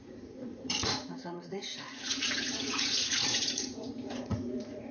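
A sharp knock about a second in, then a kitchen tap running water for about two seconds before it is shut off.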